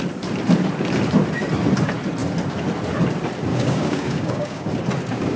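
Running noise inside a moving vintage railway carriage: a steady rumble of the coach on the track with constant small rattles and knocks.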